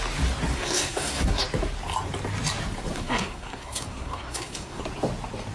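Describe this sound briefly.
Close-up eating sounds: wet chewing, lip smacking and squelching as boiled seafood is pulled apart by hand and eaten.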